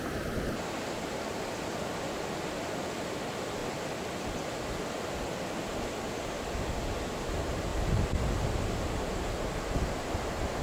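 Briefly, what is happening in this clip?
Mountain stream rushing steadily over rocks in shallow riffles.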